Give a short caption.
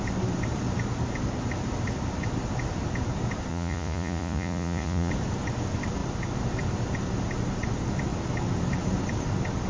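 Steady low hum of a car idling while stopped in traffic, heard from inside the cabin.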